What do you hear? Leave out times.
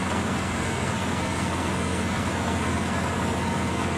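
Ferry's diesel engine running steadily, a constant drone with a steady hum, heard on board.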